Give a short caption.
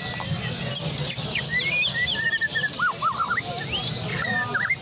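Several caged Bornean white-rumped shamas (murai batu Borneo) singing at once: a dense, overlapping mix of quick whistled glides, chirps and trills.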